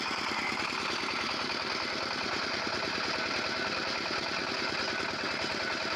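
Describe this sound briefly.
Clay brick extruder machine running steadily, with a continuous, fast-pulsing mechanical drone as it pushes out a column of clay.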